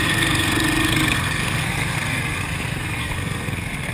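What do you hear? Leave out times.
ATV engine running steadily while riding a dirt trail, with wind and tyre noise.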